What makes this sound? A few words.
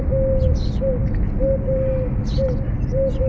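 dove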